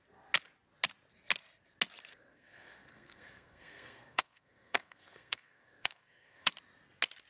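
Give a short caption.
Hammer striking an empty aluminium soda can lying on grass, flattening it.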